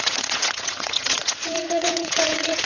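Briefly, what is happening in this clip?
Clear plastic bag crinkling continuously as hands handle it and pull it open.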